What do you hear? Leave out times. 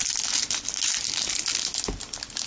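Foil wrapper of a Yu-Gi-Oh! Return of the Duelist booster pack crinkling as it is handled and torn open by hand. The crackles come in irregular bursts throughout.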